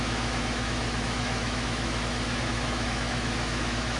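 Brazing torch flame hissing steadily on a copper fitting, over a low steady hum.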